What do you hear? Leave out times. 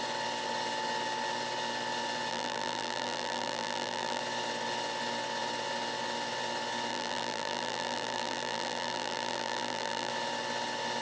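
Film projector running: a steady motor whine with several high tones over a constant mechanical whirr and clatter.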